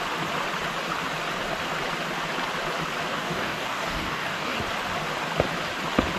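Small woodland waterfall running with only a little water: a steady rush of falling water. Two brief knocks come near the end.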